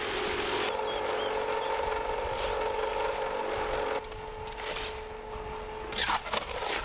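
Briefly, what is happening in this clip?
A motor-driven machine running with a steady hum and hiss.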